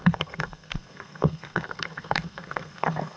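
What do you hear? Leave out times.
Rain falling on wet paving, with many irregular sharp taps of drops striking close by.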